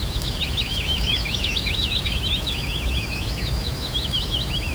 Vogelsang, Zehdenick, Germany - Drones zing and a Black Woodpecker hammers at the top of a dead tree
Visiting the abandoned exSoviet base of Vogelsang in 2020. My first trip outside Berlin during the Covid-19 pandemic. The train journey was better than expected. It was not so crowded and everyone wore a mask. Otherwise as normal. Sadly returning traffic in the city has brought back the pollution, so it was good to be in the forest and breath clean air again. Good weather too, pleasantly warm and a fresh breeze that constantly fluttered the leaves. Others were here too, flying drones that sound like overgrown mosquitos or just wandering.
There seemed to be a greater variety of wildlife than usual. Maybe they hav been less disturbed during the corona lockdown. For the first time I saw wild boar, a large tusked male with a much smaller female. These are big animals, but they moved away quickly after seeing us. A black woodpecker - the largest of the family - was another first. It's drumming on a dead tree was the loudest sound in the forest.
29 May 2020, 16:31